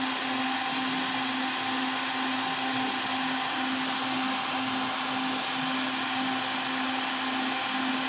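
A benchtop solder fume extractor fan running steadily: an even whir with a constant low hum under it.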